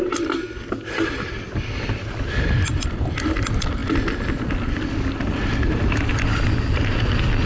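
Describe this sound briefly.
Mountain bike ridden over a rough trail.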